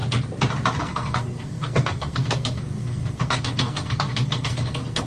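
Computer keyboard typing: faint runs of quick keystrokes with short pauses between them.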